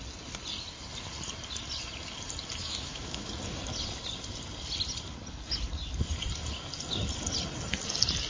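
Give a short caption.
Sausages, ćevapi and potatoes sizzling in a tanjurača disc pan over a crackling wood fire.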